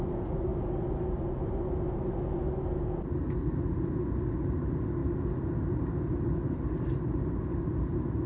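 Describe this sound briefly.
Steady cabin noise of a Boeing 737 MAX 9: a continuous jet engine and airflow rumble with a hum.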